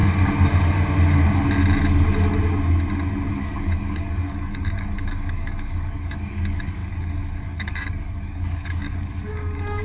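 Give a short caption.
In-cabin sound of a Camaro Mustang Challenge race car's V8 engine accelerating hard from a standing start.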